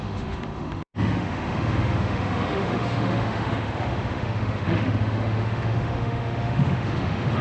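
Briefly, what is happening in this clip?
Heavy-equipment diesel engine running steadily nearby at an even, low pitch.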